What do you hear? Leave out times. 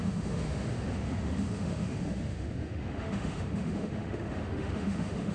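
Freight cars of a loaded trash train carrying waste containers rolling past close by, wheels clicking over the rail joints over a steady rumble.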